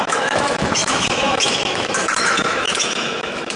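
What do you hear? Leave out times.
Épée fencing footwork: shoes squeaking and stamping on the piste, with sharp clicks of blade contact, during a short exchange.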